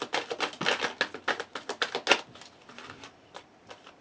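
A deck of tarot cards being shuffled by hand: a fast run of crisp card clicks that thins out and fades after about two and a half seconds.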